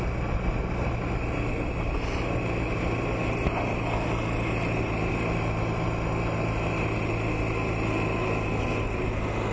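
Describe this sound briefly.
2008 Honda Nighthawk 250's parallel-twin engine running under way, with heavy wind rush over the microphone.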